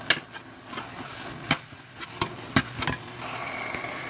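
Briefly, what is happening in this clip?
Ground meat and diced vegetables sizzling in a frying pan as they are stirred, with metal utensil clinks against the pan.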